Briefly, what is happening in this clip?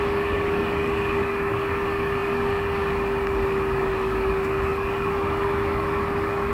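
Steady electric motor hum from a self-made robot mower as it drives itself across a lawn, one even pitch over a background hiss.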